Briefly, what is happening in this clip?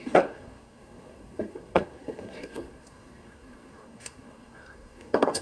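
Steel lathe parts, among them a machined tailstock clamp lever, clinking and knocking on a workbench as they are handled. There are several groups of sharp metal clinks.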